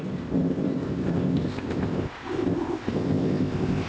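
Wind noise on the microphone over shallow surf washing in the water, with a brief hummed voice sound a little past halfway through.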